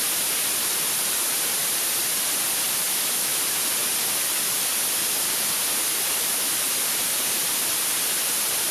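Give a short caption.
A 75-tonne liquid-oxygen/kerosene rocket engine firing steadily on a test stand in a long hot-fire test: a constant loud rushing hiss, heaviest in the treble and thin in the bass, with no change in level.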